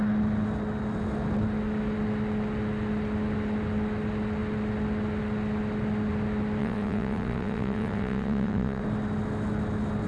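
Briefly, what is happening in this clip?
Electric motor and propeller of a radio-controlled foam model plane running steadily in flight with a constant-pitched hum, over wind rush on the plane's onboard camera.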